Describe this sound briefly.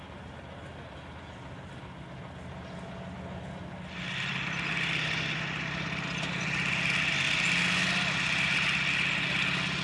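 Tracked armoured vehicle's engine running with a steady low drone.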